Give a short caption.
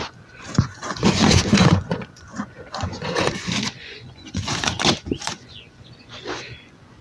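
Cardboard being handled and rubbed close to the microphone: irregular scraping, rustling and crinkling broken by sharp knocks.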